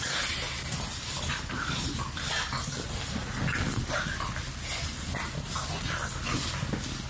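Young puppies, about seven weeks old, playing together on a tiled floor: faint, scattered scuffles and short clicks, with occasional small puppy noises.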